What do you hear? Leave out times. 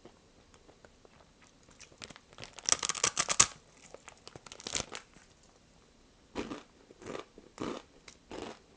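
A block of dry, uncooked instant noodles being bitten into and chewed.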